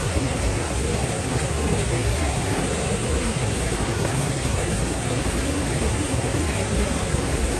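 A fast mountain river rushing steadily.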